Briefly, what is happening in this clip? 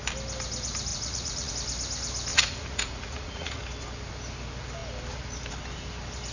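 Chuck key being turned in the geared chuck of a vintage electric drill: two spells of fast, even metal ticking as the key's teeth run round the chuck.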